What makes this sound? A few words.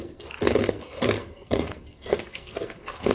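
ice chewing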